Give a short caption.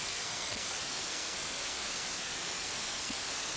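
Loud, steady static hiss like white noise, even and unchanging throughout, with nothing else heard through it. It is typical of a corrupted stretch of recording.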